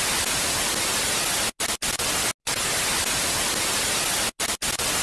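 Television static: a steady, loud hiss of white noise that cuts out to silence several times for a split second, in a cluster about one and a half seconds in and again near the end.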